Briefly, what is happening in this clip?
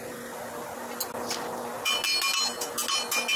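Hand hammer striking a hot iron bar on a steel anvil, with bright ringing clinks, sped up to double speed so the blows come very fast.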